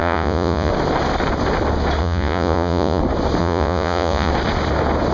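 Steady wind rumble on the microphone over the rush of a small boat running through rough sea, as a breaking wave throws spray over the bow.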